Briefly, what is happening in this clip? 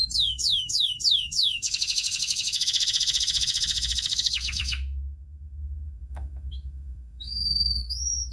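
Domestic canary singing.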